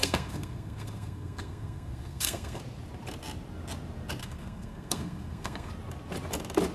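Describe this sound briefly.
Plastic body panels of a Yamaha Nouvo LX scooter being handled and fitted back on by hand: scattered clicks, taps and knocks of hard plastic.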